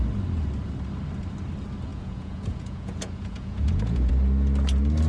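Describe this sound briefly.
1991 Honda Prelude Si's four-cylinder engine heard from inside the cabin.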